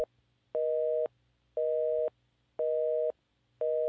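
Telephone busy signal: a steady two-note tone beeping about once a second, half a second on and half a second off, five beeps.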